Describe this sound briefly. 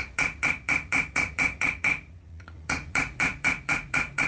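Chasing hammer tapping a steel chasing tool along a line in 0.6 mm copper sheet set in pitch.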